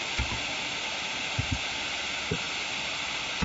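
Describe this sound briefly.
Steady faint microphone hiss with about eight short scattered clicks and taps from computer keys and a mouse.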